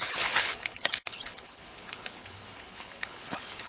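Water mist hissing steadily from a knapsack sprayer's lance nozzle onto hanging mushroom bags for just under a second, then cutting off. After that only a low background remains, with a few faint scattered clicks.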